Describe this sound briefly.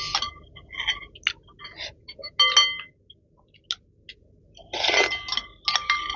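Metal spoons and forks clinking against glass bowls of noodle soup, a scatter of sharp clinks, some ringing briefly.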